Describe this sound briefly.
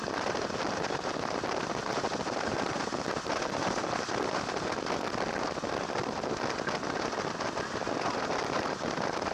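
Wind and road noise rushing over the microphone of a camera on a moving motorcycle at road speed: a dense, uneven crackling rush with no clear engine note.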